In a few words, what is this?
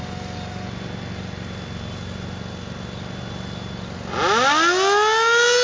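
warning siren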